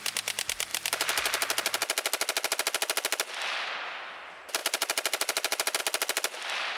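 Automatic gunfire, a machine gun firing long rapid bursts. The first burst stops about three seconds in and rings out in a fading echo. A second burst of about two seconds starts about four and a half seconds in and also dies away in echo.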